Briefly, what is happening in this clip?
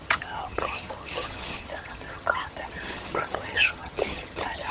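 A woman whispering in a chatty, continuous flow.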